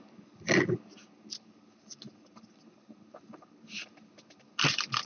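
Trading cards being handled: scattered light clicks and taps, with a brief soft rustle about four seconds in and a few quick clicks near the end.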